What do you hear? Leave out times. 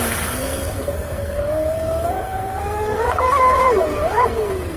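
High-pitched whine of an RC speedboat's Spektrum 4685 1350KV brushless motor running at speed.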